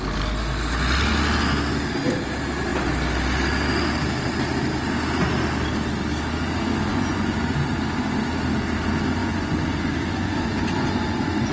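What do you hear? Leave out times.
Truck tractor's diesel engine running at idle.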